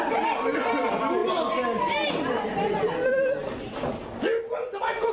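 Chatter of several voices talking over one another in a hall. A long steady high tone is held under the voices for the first half, and a lower held tone comes in near the end.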